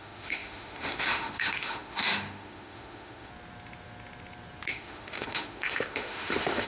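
Hand wire strippers closing on thin wire leads and pulling the insulation off: several sharp clicks with short scraping between them.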